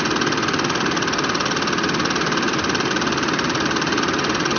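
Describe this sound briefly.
Film projector running: a steady mechanical whir with fast clatter that never changes.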